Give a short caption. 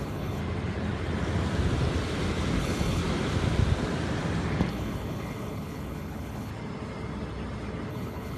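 Rasonic window air conditioner running in cool mode on high fan, its outdoor side heard up close: a steady hum with rushing air.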